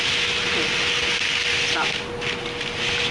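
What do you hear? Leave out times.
Paper strips sliding and rubbing against each other and the paper sheet as they are pulled up through a slit, a steady papery hiss with a few light taps.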